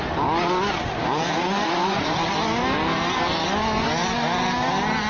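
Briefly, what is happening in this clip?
Several large-scale (1:5) off-road RC cars racing, their small two-stroke petrol engines buzzing and revving together, with many overlapping pitches rising and falling as they throttle up and back off.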